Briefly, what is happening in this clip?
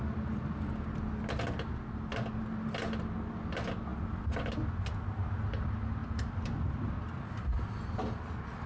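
Irregular light metallic clicks and taps as the camshaft of an LQ4 V8 is turned by hand with a long bar in its nose, the lifters and cam lobes touching as it rotates.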